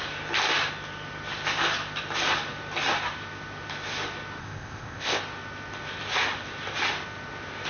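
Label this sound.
rustling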